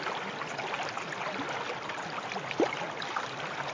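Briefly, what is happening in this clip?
Steady running water, like a babbling stream, with small splashes and drips through it.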